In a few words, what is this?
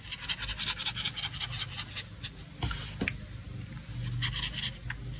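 brush on paper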